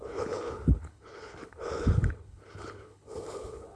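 A man breathing close to a phone microphone, three breaths in about four seconds, with two short low thumps in between.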